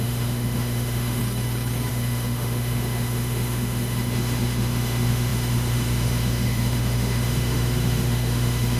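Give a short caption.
Steady electrical hum with faint, steady high tones above it: room tone on the recording, with no other distinct sound.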